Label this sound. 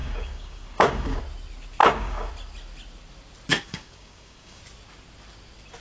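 hand saw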